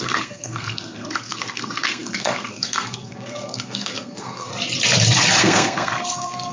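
Wet squelching and squishing of a bare hand kneading bone-in chicken pieces into a thick, wet yogurt-and-herb marinade in a glass bowl, in short irregular squishes with one louder, longer squelch about five seconds in.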